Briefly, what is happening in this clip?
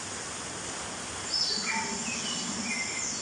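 Crickets chirping in a steady high trill over the even rush of water falling from small artificial rock waterfalls.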